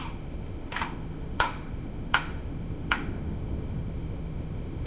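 A metal spoon clinking against a glass bowl as butter sauce is scooped out: five short clicks about one every three-quarters of a second.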